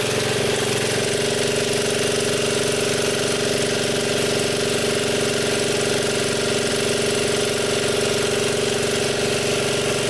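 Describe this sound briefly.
Diesel engine of a high-pressure washer running steadily.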